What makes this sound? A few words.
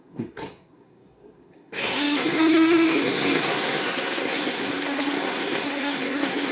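blender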